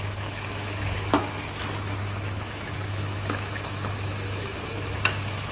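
Tomatoes boiling in water in an aluminium pot, a steady bubbling over a constant low hum. A metal slotted spoon knocks the pot with a few sharp clicks, the loudest about a second in and again about four and a half seconds in.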